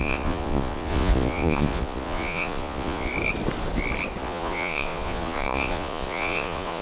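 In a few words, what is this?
frog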